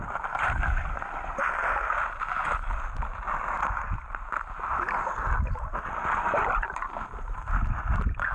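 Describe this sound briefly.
Seawater moving around a GoPro Session held underwater: a steady muffled wash with frequent low surges and small clicks.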